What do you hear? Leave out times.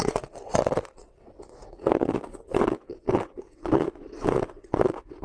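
A person biting into and crunching pieces of colored ice.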